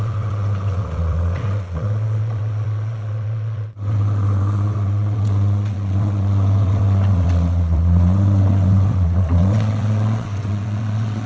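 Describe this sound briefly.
Diesel engine of a feller buncher running hard under load, its pitch sagging and recovering several times as it works.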